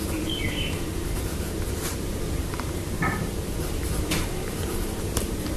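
Pencil writing on paper: faint scratches and light taps of the pencil tip as short letters are written. Two brief faint high chirps come through, one under half a second in and one about two and a half seconds in.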